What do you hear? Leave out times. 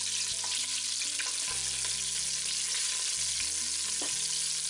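Chicken pieces sizzling steadily as they fry in oil in a stainless-steel pot. Tongs turn and lift the pieces, with a few light clicks against the pot.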